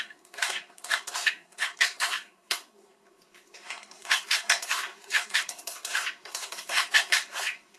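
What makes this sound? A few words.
ladle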